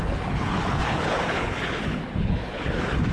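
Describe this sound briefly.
Wind buffeting the microphone over the rush and splash of waves against the bow of a sailboat under way in choppy water.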